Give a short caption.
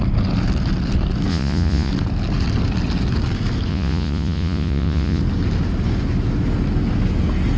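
Junttan PM23 crawler pile driver's diesel engine running steadily.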